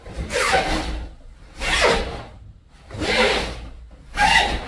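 A karateka performing a kata makes four swishing bursts, one with each technique, about every second and a half.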